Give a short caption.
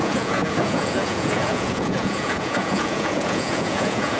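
Passenger train running, wheels clattering over the rail joints, heard from aboard a train hauled by an ALCO WDM-3A diesel locomotive.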